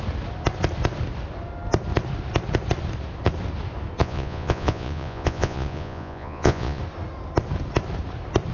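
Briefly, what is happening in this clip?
Kerala vedikkettu fireworks display.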